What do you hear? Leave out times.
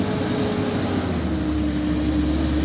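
Garbage truck's diesel engine approaching, growing steadily louder.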